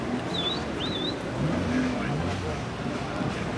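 Background voices and a car engine running, with two short, high, wavering chirps about a half and one seconds in.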